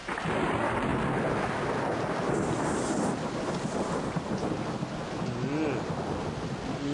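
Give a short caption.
Thunderstorm: steady rain noise with thunder rumbling.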